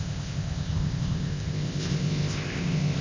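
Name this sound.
engine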